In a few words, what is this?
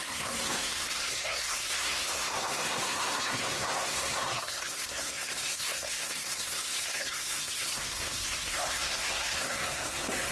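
water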